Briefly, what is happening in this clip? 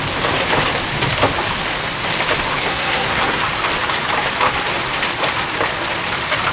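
Heavy rain and hail pelting the ground: a dense steady hiss with many sharp ticks of hailstones striking.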